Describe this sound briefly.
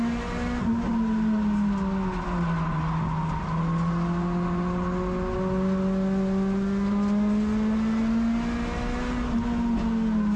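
Tuner race car's four-cylinder engine, heard from inside the cabin while racing laps of an oval. Its note climbs slowly under throttle.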